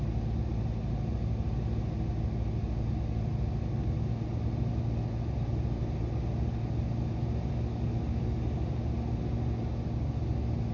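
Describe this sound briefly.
The engine and propeller of a PS-28 Cruiser light aircraft (Rotax 912) running steadily on the approach to land, heard inside the cockpit.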